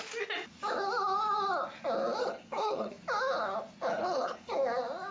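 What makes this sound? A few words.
dog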